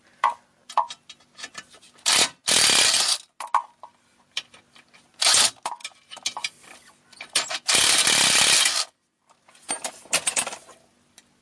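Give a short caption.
Impact wrench on a long socket extension running in several loud bursts.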